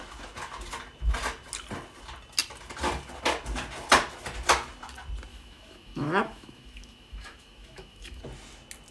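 A person eating spicy chicken feet by hand: scattered wet smacks and clicks of chewing and sucking at the bones, with a short rising "mm" about five and a half seconds in.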